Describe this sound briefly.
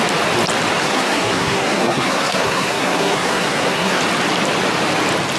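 River water flowing over stones at the bank, a faint steady rush with a few small ticks of drips or splashes.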